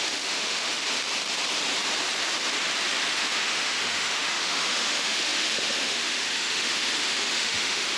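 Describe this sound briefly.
Heavy hail pelting down: a dense, steady hiss of hailstones striking the boat and the ground.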